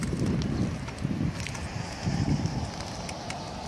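Wind buffeting a handheld microphone in uneven gusts outdoors on a roof, with a few light footstep scuffs and clicks on asphalt shingles.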